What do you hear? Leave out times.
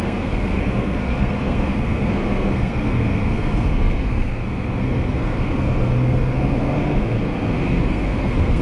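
Car driving, heard from inside the cabin.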